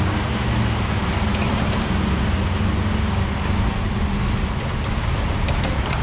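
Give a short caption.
Diesel logging machinery running steadily, first a grapple skidder driving with a strong engine drone.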